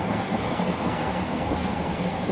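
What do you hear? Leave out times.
Steam boiler blowing down: boiler water and steam rushing out under pressure through the blowdown valve and pipe in a loud, steady rush.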